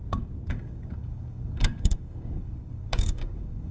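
Ratchet wrench clicking in a few short, separate bursts as the bolts on a Fisher EZR regulator's bonnet are drawn down, over a faint steady low hum.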